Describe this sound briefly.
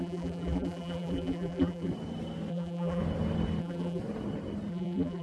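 HAL Dhruv Advanced Light Helicopter hovering, a steady high turbine whine over a low steady drone, with wind buffeting the microphone.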